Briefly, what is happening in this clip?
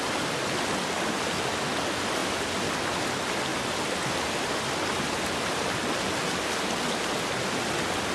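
Fast-flowing creek rushing over rocks and riffles: a steady, even rush of water.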